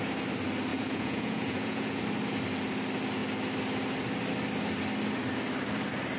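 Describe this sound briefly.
Richpeace multi-head computerized embroidery machine running steadily, its needles stitching into the fabric with a continuous mechanical whir.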